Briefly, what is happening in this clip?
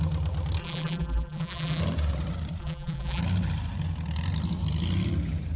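Car engine running with a deep, steady low rumble.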